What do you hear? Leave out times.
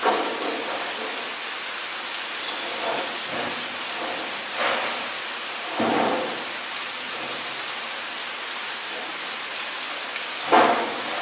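Steady rain falling on roofs and trees.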